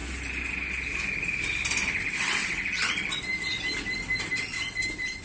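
Canary singing: a fast rolling trill, then about half a second in from the halfway point a clear held whistled note, with a few soft clicks and rustles of birds moving in the cages.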